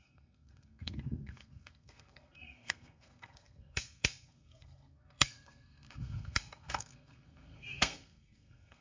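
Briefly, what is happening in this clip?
Plastic toy guns being handled and worked, making sharp clicks and clacks at irregular intervals. There are a few dull knocks.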